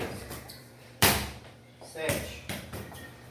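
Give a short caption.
A football being headed and struck back and forth.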